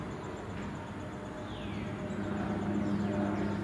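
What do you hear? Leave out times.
Cessna 208B Grand Caravan single-engine turboprop banking overhead: a steady propeller drone with low tones, growing louder as the plane comes closer.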